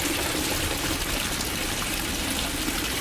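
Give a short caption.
Water fountain splashing and trickling steadily into water.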